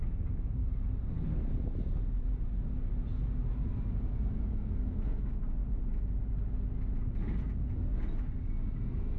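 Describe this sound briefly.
Bus on the move heard from the driver's cab: a steady engine drone and road rumble, with short rattles and clicks now and then.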